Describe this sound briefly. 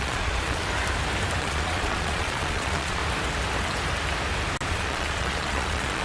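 Steady rain pouring onto the ground and foliage, a loud even hiss.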